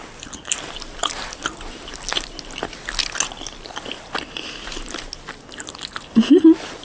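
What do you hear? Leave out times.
Close-miked chewing of spicy noodles and chewy rice cakes: soft wet mouth clicks and smacks scattered throughout.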